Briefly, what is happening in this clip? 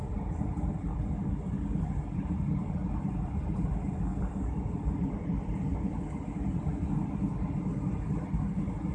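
Jet airliner cabin noise on approach: the steady, deep rumble of the engines and airflow heard from a window seat.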